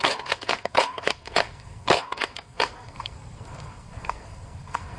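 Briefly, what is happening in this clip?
Nerf blasters firing.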